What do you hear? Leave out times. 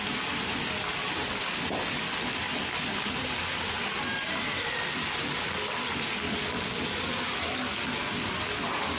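Duck pieces sizzling steadily as they deep-fry in hot oil in a metal wok.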